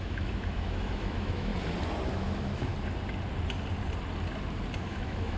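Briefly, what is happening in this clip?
Wind rumbling on the microphone of a camera riding on a moving bicycle, with tyre and street noise underneath.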